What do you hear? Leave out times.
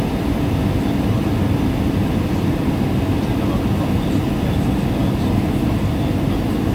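Steady cabin noise of an airliner descending on approach: engine and airflow noise heard from inside the cabin as an even low rumble.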